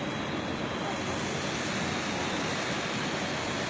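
Skip stranding machine running, a loud steady mechanical rush with no distinct beats.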